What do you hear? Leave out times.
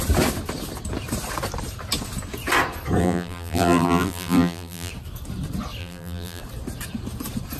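Great Dane puppies playing and scuffling.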